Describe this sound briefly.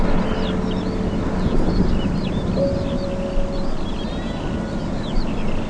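Many birds calling in short chirps over a steady background hiss, with a few long, low held tones coming and going.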